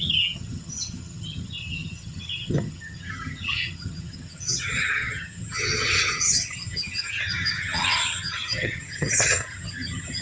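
Birds chirping and calling in the trees, with scattered high chirps and, from about the middle, a rapid string of short high notes repeated about three times a second. A low rumble runs underneath, with two sharp knocks, one early and one near the end.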